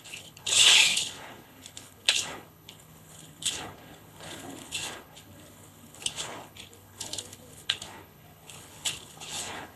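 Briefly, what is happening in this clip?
Dry, gritty sand-and-dirt mix scooped by gloved hands and poured back into a steel tub: repeated crunching and hissing pours with sharp gritty clicks.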